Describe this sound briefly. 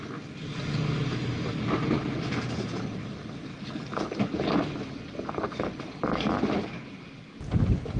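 Lexus GX470's V8 engine running at low speed as the SUV crawls over a rocky trail, a steady low hum.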